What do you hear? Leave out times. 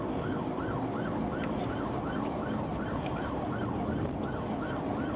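Police siren on a fast yelp.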